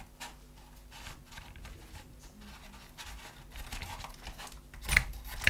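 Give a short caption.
Hands handling a stitched leather bag.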